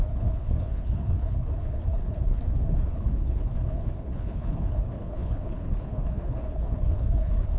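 Riding noise from a bicycle on a concrete path: wind rumbling on the microphone and tyres rolling, with a steady faint hum running underneath.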